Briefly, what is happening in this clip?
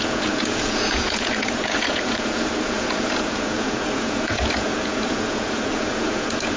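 Scattered computer keyboard key presses and mouse clicks at irregular intervals, over a steady low background hum.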